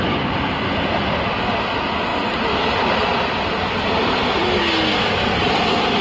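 Airbus A330 jet engines on the landing rollout: a steady rushing jet noise that swells louder over the last second or two as the airliner rolls closer, with a steady whine coming in near the end.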